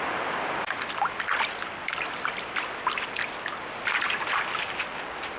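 Steady microphone hiss, then from about half a second in, irregular plinks and small splashes of a shallow creek trickling, with a cluster about three and a half seconds in.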